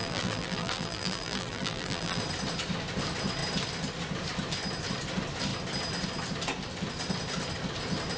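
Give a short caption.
Steam-driven overhead line shaft and flat belts running the shop's machinery: a steady mechanical clatter and whir.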